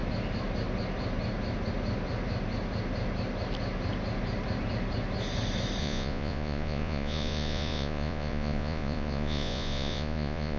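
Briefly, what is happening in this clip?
Diesel-electric locomotive running steadily as it pulls passenger coaches slowly along the track.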